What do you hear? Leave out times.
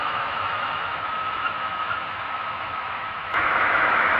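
John Deere 7530 tractor's six-cylinder diesel running steadily under load as it pulls a Gaspardo Aliante seed drill, heard as a hissy mechanical drone.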